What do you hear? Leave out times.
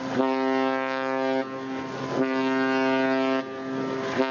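Ship's horn of the Cunard liner Queen Mary 2 sounding one long, deep, steady blast.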